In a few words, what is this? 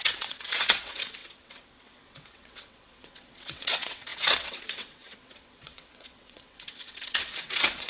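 card pack wrapper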